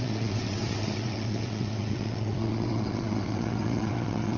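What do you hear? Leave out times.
Steady drone of farm machinery: a combine harvester unloading soybeans through its auger into a tractor-drawn haul-out bin.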